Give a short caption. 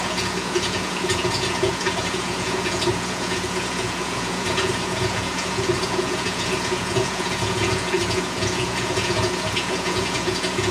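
Fish tank water circulation from the aquarium pump: steady trickling and splashing of water with small drips and bubbles, over a steady electric hum from the pump.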